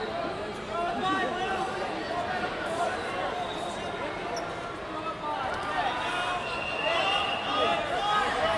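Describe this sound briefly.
Indistinct shouting and calling from coaches and spectators, many voices overlapping and echoing in a large hall, with occasional thumps from the mat.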